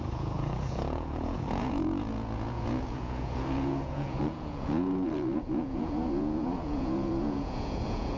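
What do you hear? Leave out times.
Motocross bike engines running hard, their pitch climbing and dropping over and over as the throttle is worked and gears change.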